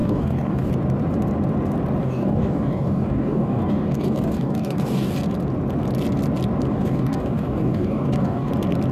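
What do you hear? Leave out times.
Steady, loud airliner cabin noise, a low drone of engines and airflow that does not change.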